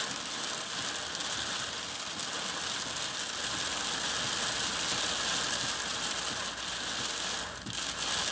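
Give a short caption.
Torrential rain pouring down on a car's roof and windscreen, heard from inside the car.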